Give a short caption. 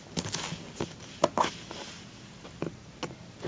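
Duct tape being cut and trimmed away from a paper template on a cutting mat: irregular sharp snips and clicks, scraping, and short crinkling rustles as the tape is handled.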